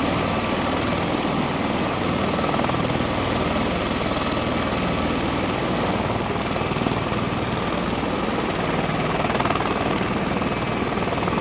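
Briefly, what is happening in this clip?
MV-22 Osprey tiltrotors running on the ground, their twin turboshaft engines and proprotors making a steady loud roar.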